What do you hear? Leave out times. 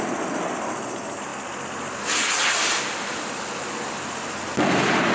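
Black Cat Black Hawk flash rockets fired one after another.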